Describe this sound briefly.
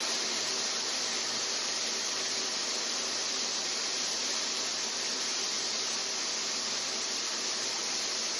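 Clothing-waste recycling line of rag-opening machines running: a steady, loud rushing noise with a faint low hum underneath.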